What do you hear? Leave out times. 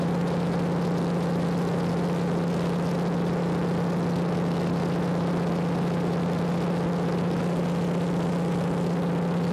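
De Havilland Beaver floatplane's radial engine and propeller droning steadily in cruise flight, heard loud from inside the cabin.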